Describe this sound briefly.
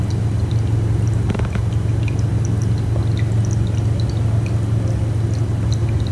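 Small desktop aquarium's pump and filter running with a steady low hum and water trickling and bubbling.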